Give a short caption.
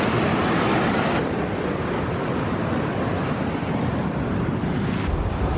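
Loud, steady rushing roar of water spilling over the North Fork Dam's man-made waterfall.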